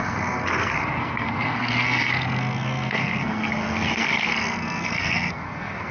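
BMX bikes riding over a dirt jump: tyre noise on the dirt swells twice as riders pass, with a few sharp clicks and knocks from the bikes.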